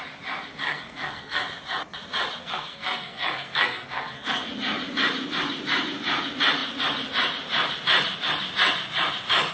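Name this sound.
model locomotive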